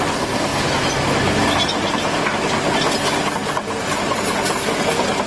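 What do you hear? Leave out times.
Komatsu D61PXi-23 crawler bulldozer working on gravel: its diesel engine runs steadily, with the pitch shifting now and then, while the steel tracks clatter and squeak continuously.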